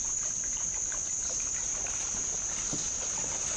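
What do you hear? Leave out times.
Steady, high-pitched drone of insects in the forest.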